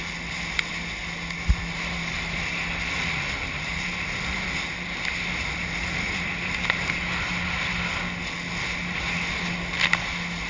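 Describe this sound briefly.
Jet ski engine running under way, its hum stepping up and down in pitch a few times with the throttle, over a steady rush of wind and spray. A few sharp knocks stand out.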